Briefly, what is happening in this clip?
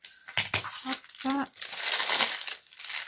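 Light scattered clicks and snips as scissors cut a small flower off a lace trim.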